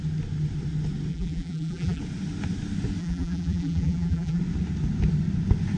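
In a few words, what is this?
vehicle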